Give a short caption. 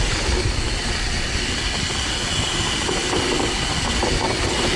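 Mountain bike descending a rough grassy trail.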